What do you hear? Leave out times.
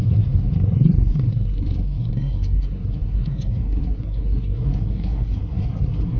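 A car driving on a highway, heard from inside the cabin: a steady low rumble of engine and road noise.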